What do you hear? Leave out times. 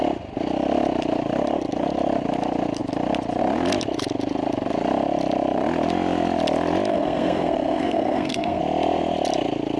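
Off-road dirt bike engine running on a muddy trail, revving up and easing off in turn.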